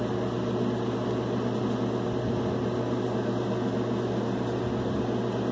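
Steady mains hum with an even hiss of static, as from a vacuum-tube shortwave receiver powered up with its speaker on but no station tuned in.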